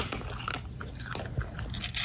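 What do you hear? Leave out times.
A cat crunching dry kibble, chewing in irregular bursts of crisp crackles with short pauses between mouthfuls, over a faint steady low hum.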